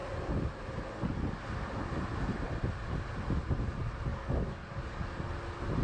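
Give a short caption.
Wind buffeting a GoPro's microphone from the moving Jeep Rubicon, a dense low rumble with the vehicle's running noise underneath and a faint hum.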